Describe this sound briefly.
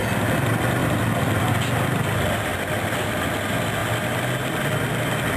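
Battery-powered DC motor belt-driving an industrial buttonhole sewing machine, running steadily as it stitches a buttonhole.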